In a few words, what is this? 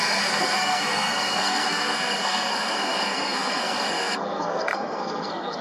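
camera zoom motor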